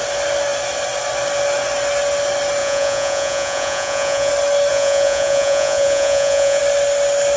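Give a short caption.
Shop vacuum running steadily with a constant motor whine, pulling air and dust through a hose from a dust-collection ring on a mixing bucket.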